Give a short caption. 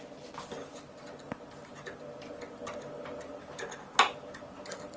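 Hand edge tool cutting oak by hand.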